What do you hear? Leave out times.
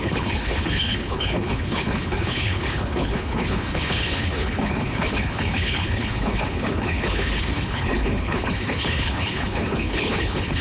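Freight cars of a passing train rolling by, their steel wheels clacking over rail joints in an uneven rhythm above a steady low rumble.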